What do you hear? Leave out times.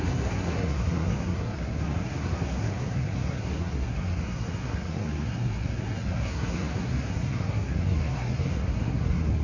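Surf breaking and washing up a sandy beach, a steady wash of noise, with wind buffeting the microphone in a low rumble.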